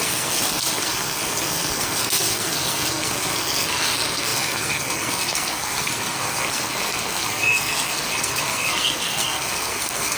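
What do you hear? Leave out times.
Steady outdoor background hiss, like a trickle of water or wind in foliage, with a few soft clicks scattered through it.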